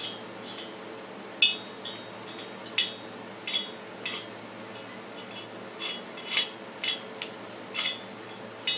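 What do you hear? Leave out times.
Irregular light metallic clinks and taps of a hand tool and steel studs being handled and fitted at a small moped engine's aluminium cylinder head.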